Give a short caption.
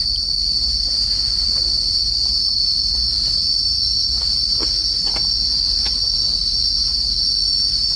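Steady, high-pitched insect chorus.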